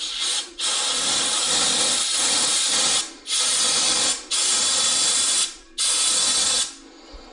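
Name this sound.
air tool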